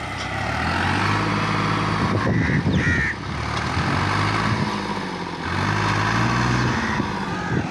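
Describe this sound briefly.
Al-Ghazi 65 HP tractor's diesel engine running hard under load while towing a heavily loaded trolley on a rope, its pitch sagging and recovering a few times.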